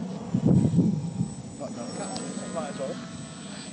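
Brief muffled voice about a second in, then the faint whine of a radio-controlled flying wing's electric motor and propeller as it flies past.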